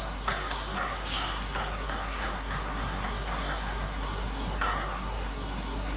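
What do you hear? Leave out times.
Table tennis ball clicking back and forth between the paddles and the table in short rallies, in bursts with pauses between points.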